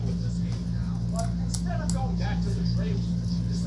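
A steady low hum with faint voices in the background, and a few faint small clicks as a tiny screw is turned by hand into a plastic SSD enclosure.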